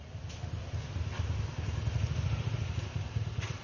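A motor vehicle's engine running close by, a rough low rumble that swells to its loudest about two seconds in and then eases off.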